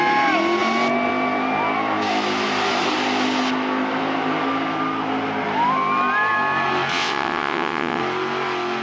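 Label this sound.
truck engine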